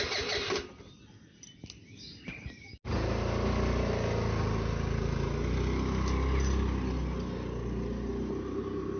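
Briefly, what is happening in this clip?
Honda Activa scooter's single-cylinder engine starting with a sudden loud onset and running as it pulls away.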